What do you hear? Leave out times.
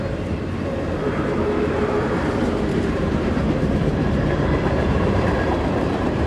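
Freight cars of a manifest train rolling through a grade crossing.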